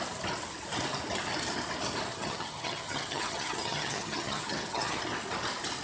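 Steady rushing of running water from a mountain stream, with a few faint clicks.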